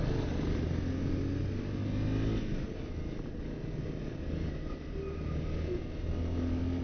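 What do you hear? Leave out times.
Motorcycle engine running at road speed, its pitch rising and falling with the throttle, over a steady rush of wind and road noise.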